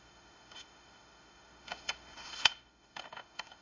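Small plastic clicks and taps from handling a Schuco Elektro Porsche 917 toy car. A short scrape ends in a sharp snap a little past halfway, as the gull-wing door is shut and latched, followed by a few lighter clicks.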